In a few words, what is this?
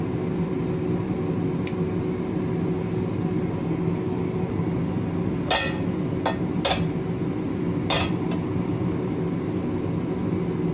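frying fish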